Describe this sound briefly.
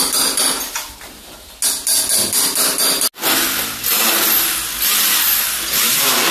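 Hammer and chisel chipping into the wall plaster.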